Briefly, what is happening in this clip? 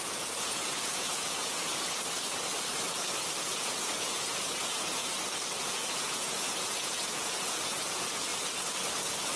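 Steady rain falling, an even hiss of many small drops that holds at the same level throughout.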